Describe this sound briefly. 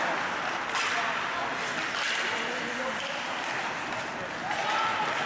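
Indistinct high-pitched voices calling out in an echoing ice rink, over a steady hiss of play on the ice, with occasional sharp knocks of hockey sticks and puck.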